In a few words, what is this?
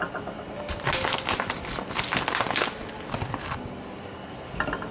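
frying food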